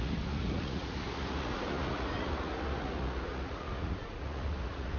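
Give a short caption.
Small waves breaking and washing up on a sandy beach, with wind buffeting the microphone as a steady low rumble.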